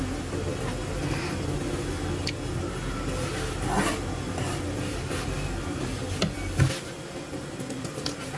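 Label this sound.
kitchen utensils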